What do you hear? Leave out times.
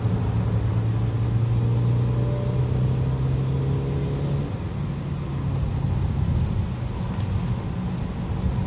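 Kia cee'd GT's turbocharged four-cylinder engine heard from inside the cabin at speed, droning steadily and rising and falling in pitch as the car accelerates and eases off, over tyre and road noise.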